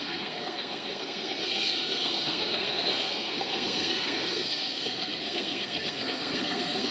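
Steam locomotive hauling a train of coaches towards the listener; the sound grows louder about one and a half seconds in and then holds steady.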